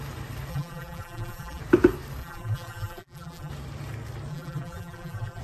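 Shrimp and vegetables sizzling in a frying pan over a steady low hum, with a wooden spoon knocking twice against the pan about one and a half seconds in. The sound breaks off for a moment near the middle.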